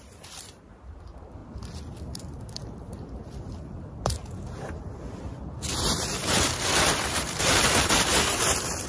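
Rustling and crunching in dry forest litter, rising about six seconds in after a quiet stretch broken by one sharp click.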